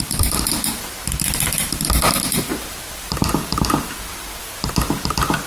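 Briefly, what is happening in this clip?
Logitech MX Anywhere 3 mouse worked right at the microphone.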